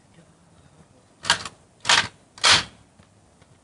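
Three short crunching steps about half a second apart, the last the loudest: footsteps through dry leaves coming up close to the microphone.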